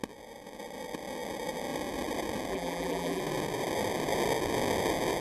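Homemade PET-bottle rocket with boosters launching: a sharp click, then a rushing hiss from the motors that builds over several seconds and cuts off abruptly near the end.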